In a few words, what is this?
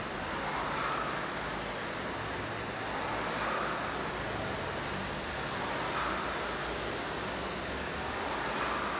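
rowing machine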